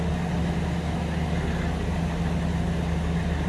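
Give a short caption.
Ford D-series flatbed lorry's engine running steadily at low speed as the lorry crawls past, a constant low engine note.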